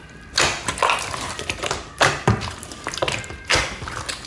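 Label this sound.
slime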